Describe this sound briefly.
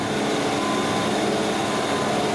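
Cosen CNC-430 bandsaw's carbide-tipped blade cutting through a 200 mm round bar of 304 stainless steel, a steady hissing cut over the hum of the saw's drive.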